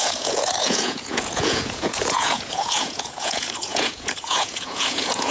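A bite into a crisp chocolate-filled wafer roll, loudest at the very start, followed by repeated crunching as it is chewed with the mouth open.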